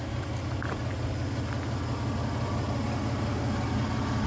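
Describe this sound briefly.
Third-generation Toyota 4Runner's engine running steadily.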